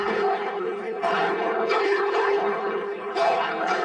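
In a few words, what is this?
church bell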